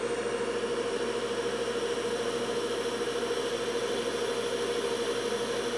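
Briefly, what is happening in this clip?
Steady whir and hum of a hot-air rework station's blower.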